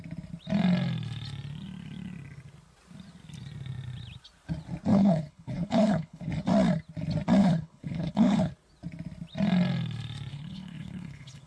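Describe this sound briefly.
Leopard sawing call.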